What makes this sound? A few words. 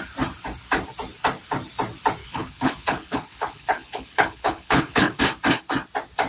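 frying meat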